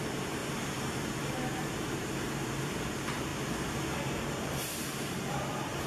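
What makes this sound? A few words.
welding machine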